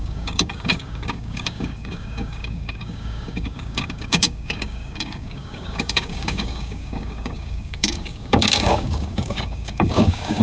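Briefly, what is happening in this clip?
Small metallic clicks, taps and knocks of hardware being worked by hand while an onboard battery charger is fastened under a boat console.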